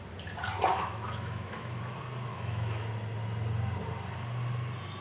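Blended lassi, a thin sweet yogurt drink, being poured from a blender jar into a glass, with a short knock about a second in.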